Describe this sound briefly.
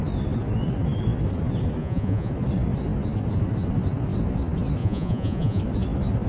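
Insects trilling steadily in a high, fast-pulsing chorus, with about four short chirps spread across it, over a steady low rumble.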